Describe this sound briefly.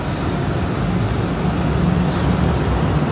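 City-centre road traffic, with a bus driving past close by.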